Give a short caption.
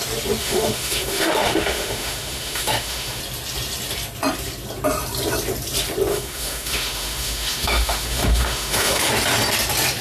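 Dishes being washed by hand in a kitchen sink: plates and cutlery clinking and knocking against each other, with water running from the tap in a few short spells.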